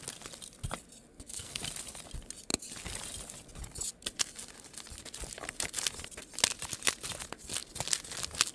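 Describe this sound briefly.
Dyed gym chalk blocks and powder crushed and crumbled by hand, sped up: continuous dry crunching and crackling.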